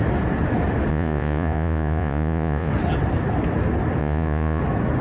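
Steady low rumbling outdoor urban background noise, with no distinct event standing out.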